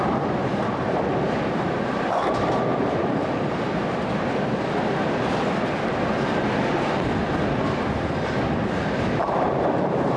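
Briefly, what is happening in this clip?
Bowling alley din.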